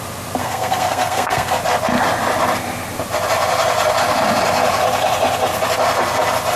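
Soft pastel stick rubbed across pastel paper in repeated strokes, a steady scratchy rubbing with a couple of small clicks about one and a half seconds in.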